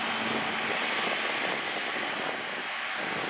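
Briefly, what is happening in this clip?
Jet airliner engine noise, a dense steady rush of a passing aircraft.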